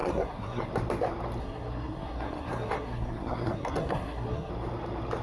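Dog pawing at the water of a shallow plastic kiddie pool, irregular splashes and sloshes, over the steady hum of a large box fan.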